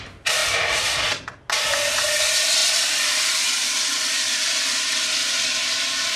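Portable fire extinguisher discharging: a few short hissing bursts as the trigger is squeezed and released, then, from a little under two seconds in, one unbroken loud hiss.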